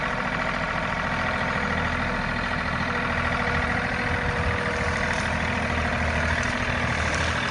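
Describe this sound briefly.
John Deere 3038E compact tractor's three-cylinder diesel running steadily as the tractor drives.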